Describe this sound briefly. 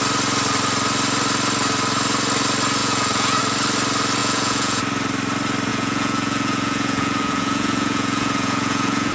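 Wheel Horse garden tractor's small pull-start engine running steadily under way.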